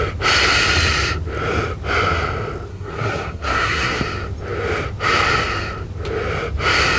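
A person breathing audibly close to the microphone: steady, even in-and-out breaths, roughly one full breath every second and a half.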